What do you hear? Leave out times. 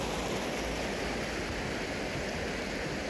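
Rushing white water of river rapids spilling over a rocky ledge: a steady hiss that gradually fades.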